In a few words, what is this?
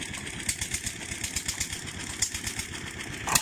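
engine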